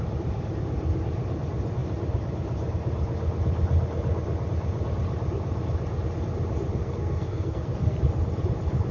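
Truck engine running steadily at low speed, heard from inside the cab as a constant low rumble while the truck rolls slowly.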